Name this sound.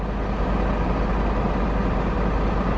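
truck air brake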